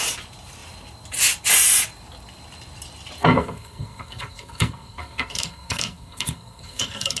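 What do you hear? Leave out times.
Plastic clicks and knocks as a graphics-card fan is taken apart by hand and its rotor pulled off.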